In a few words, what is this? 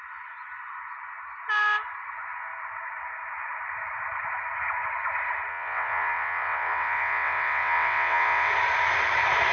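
train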